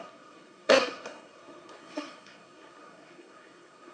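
Workshop handling noises: one sharp knock about a second in, the loudest sound, followed by a few lighter clinks and knocks.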